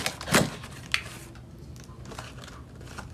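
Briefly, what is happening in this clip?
Plastic packaging crinkling and rustling as hands pull open a plastic-wrapped, taped parcel, in irregular bursts of crackles.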